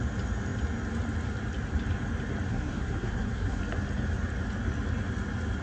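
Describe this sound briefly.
Pork soup boiling hard in a clay pot: a steady bubbling.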